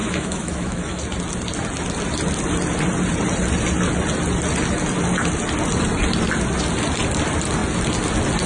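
Rain falling steadily: an even hiss dotted with fine pattering drops.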